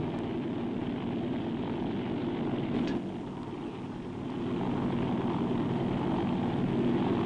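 Small bubble-canopy helicopter in flight, its engine and rotor giving a steady drone that eases off slightly about three and a half seconds in.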